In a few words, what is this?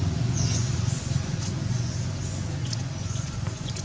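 vehicle engine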